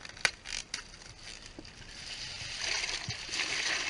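Ice cubes being poured from a plastic bag into a bucket of water: a few sharp clicks in the first second, then from about two seconds in a growing clatter and splashing of ice, with the bag crinkling.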